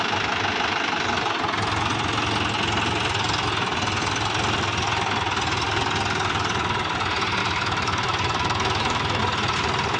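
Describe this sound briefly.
Swaraj 843 XM tractor's three-cylinder diesel engine running with a knocking idle.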